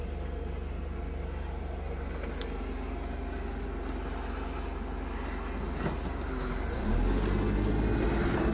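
Car engine and road noise, a steady low rumble that gets louder about six and a half seconds in, its pitch rising as the car speeds up.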